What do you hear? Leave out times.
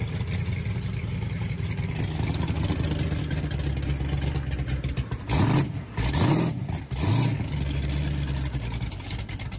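Monster ride truck's engine running under way, steady with a deep hum.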